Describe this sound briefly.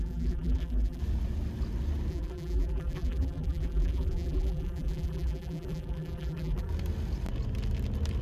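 Toyota LandCruiser 78 Series Troopcarrier driving, a steady low rumble of engine and road noise with scattered brief ticks.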